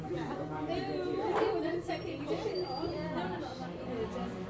Hamilton St Allentown, PA - Allentown Bus Terminal
Tuesday evening in the Allentown Bus Terminal lobby